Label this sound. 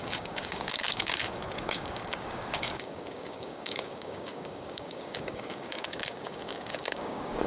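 paper crinkling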